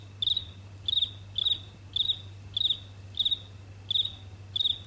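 Cricket chirping in a regular rhythm, nearly two high chirps a second, heard over a walkie-talkie's open channel with a low hum; the hum and chirps cut off together near the end as the transmission ends.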